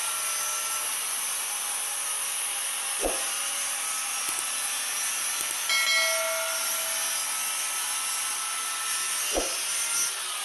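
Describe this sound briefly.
Handheld angle grinder running steadily with a high whine, its disc worked along the joint between two tiled wall panels.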